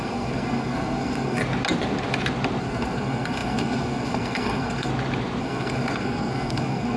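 Small scattered clicks and taps of a diode's wire leads and tools being worked into the holes of a circuit board, with one sharper click about one and a half seconds in, over a steady low hum.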